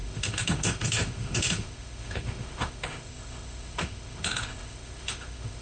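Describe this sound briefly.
Clusters of quick plastic clicks and rattles from a toy forklift being moved by hand, coming in irregular bursts of several clicks.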